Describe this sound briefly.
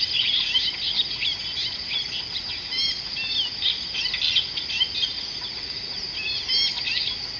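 Outdoor bush ambience: many birds chirping and calling in quick, overlapping short notes over a steady high-pitched drone.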